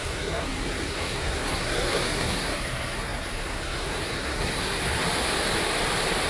Shimen, New Taipei City - Waves
桃園縣 (Taoyuan County), 中華民國, June 2012